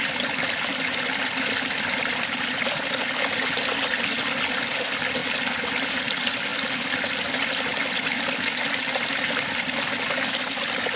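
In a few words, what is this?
sluice water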